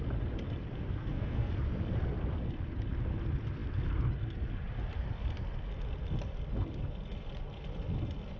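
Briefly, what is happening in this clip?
Wind buffeting the microphone of a bicycle-mounted camera while riding: a steady low rumble with road and tyre noise. Scattered small clicks and rattles run through it.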